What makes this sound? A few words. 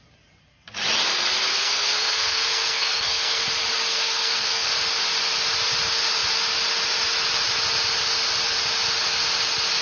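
electric drill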